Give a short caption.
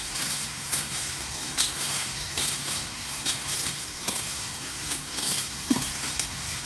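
Servo-driven hexapod robot walking.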